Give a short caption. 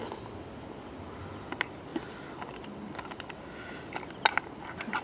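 Snail shells knocking against each other and the metal wok as they are stirred with a wooden spatula: a few sharp clicks.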